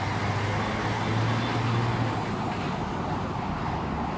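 Road traffic noise, with a vehicle engine's low steady hum through the first two seconds or so.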